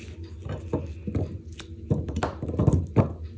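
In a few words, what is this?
knife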